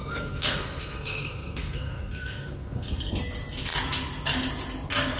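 A parrot moving about its wire cage: irregular metallic clicks and taps of beak and claws on the bars, with a sharper click about four seconds in.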